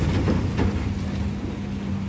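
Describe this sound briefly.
Diesel engines of heavy multi-axle tipper trucks running under load as they crawl through deep mud ruts, with scattered sharp cracks and clicks over the engine noise.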